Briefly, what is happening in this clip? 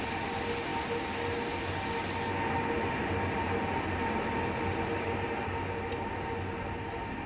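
Monte Generoso electric rack-railway car running uphill, heard from inside the passenger car with its windows open: a steady running noise and hum.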